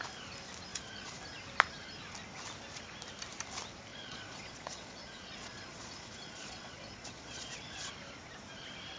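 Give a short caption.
Outdoor ambience with birds calling: many short chirps repeat throughout over a steady low background.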